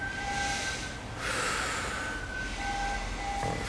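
A man lying on his back breathing hard and fast. He draws long, noisy breaths, one about one and a half seconds in and another starting near the end. His breath rate is rising in response to the massage.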